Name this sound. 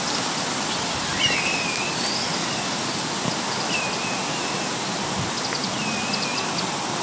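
bird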